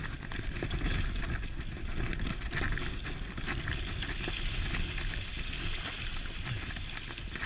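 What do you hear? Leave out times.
Dog scooter rolling over a rough, muddy dirt track: its tyres running on the ground and the frame rattling and knocking over bumps, many times throughout, with wind noise on the microphone.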